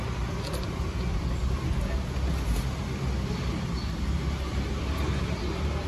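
Steady low rumble of distant street traffic.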